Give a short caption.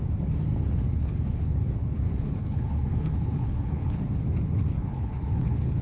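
Steady low rumble of a moving passenger train heard from inside the carriage, with a thin tone that comes and goes several times.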